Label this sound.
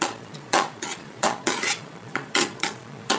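spoon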